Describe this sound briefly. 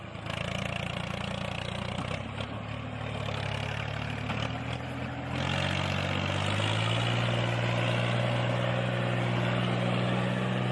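Engine running steadily with a low drone.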